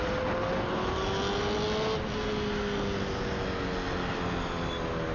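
Motorcycle running at about 100 km/h, heard from the rider's seat. Its engine note holds steady and slowly falls as the throttle eases, under a loud rush of wind.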